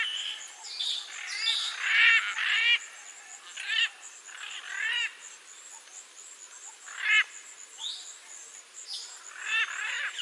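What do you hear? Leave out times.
Parrots calling.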